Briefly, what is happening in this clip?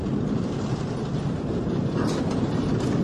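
Bobsled-style roller coaster car rolling along its fibreglass trough: a steady loud rumble with scattered knocks and clicks.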